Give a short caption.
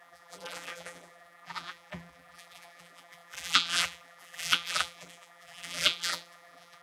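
Kitchen knife slicing a crisp green bell pepper on a plastic cutting board.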